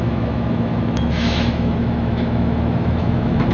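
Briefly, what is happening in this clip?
Inside a New Flyer Xcelsior XDE60 diesel-electric hybrid articulated bus: a steady low engine drone under the hybrid drive's electric whine, which falls in pitch as the bus slows down.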